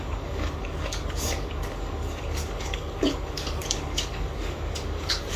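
Eating by hand: a person chewing and mixing rice with the fingers on a metal plate, giving irregular soft wet clicks and smacks over a low steady hum.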